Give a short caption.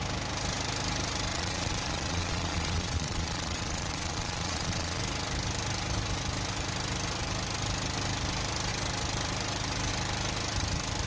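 Van-mounted drain jetter's engine and pump running steadily, a constant hum with an even hiss over it, while a high-pressure hose jets out a blocked drain gully.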